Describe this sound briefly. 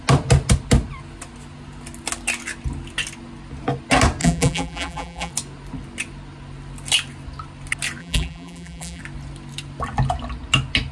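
Raw eggs being beaten with a wooden spoon in a glass bowl.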